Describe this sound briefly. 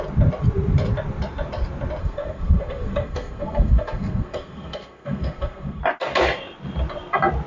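Wooden spatula stirring a thick besan and tomato batter in a metal kadhai.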